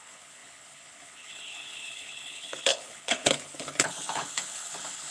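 Utensils knocking and clinking against a non-stick kadai, a handful of sharp knocks from about two and a half seconds in, while chili powder goes into the frying masala paste. Before the knocks there is a faint steady high tone of about a second and a half.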